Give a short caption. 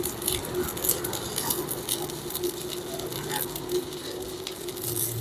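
Stick-welding arc from a Protech MK250 inverter welder crackling and sizzling irregularly as the electrode burns along a steel plate, over a steady hum.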